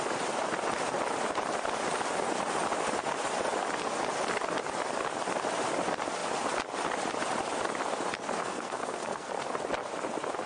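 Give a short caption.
Steady rushing wind and road noise of a moving car, picked up by a camera mounted on the outside of the car.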